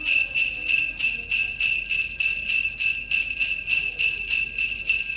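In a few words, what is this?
sleigh bells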